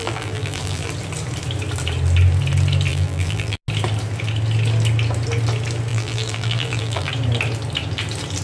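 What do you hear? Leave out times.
Tofu cubes frying in shallow oil in a nonstick pan, the oil sizzling with many small pops, while wooden utensils lift the cubes out.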